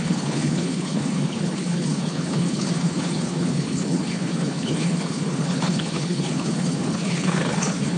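Lakeshore ambience: a steady low rumble with birds chirping briefly here and there, and one louder call about seven and a half seconds in.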